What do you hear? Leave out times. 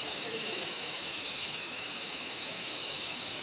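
Dense, steady high-pitched twittering of a large colony of swiftlet-like birds that nest in clustered clay nests, with scattered fainter, lower chirps.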